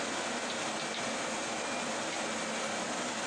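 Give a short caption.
Okuma Multus B300 CNC lathe running, a steady machine hum and whir with a faint high whine and a few light ticks.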